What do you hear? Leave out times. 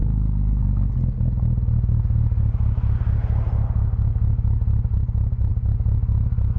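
Exhaust note of a classic Mini's 1100 A-series four-cylinder engine, bored +.020 in and breathing through an SU HS4 carburettor and a single-box Sportex exhaust, recorded at the tailpipe while driving.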